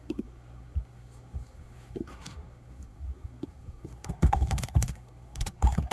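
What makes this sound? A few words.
keyboard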